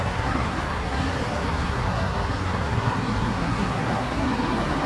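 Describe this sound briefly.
Steady city traffic noise.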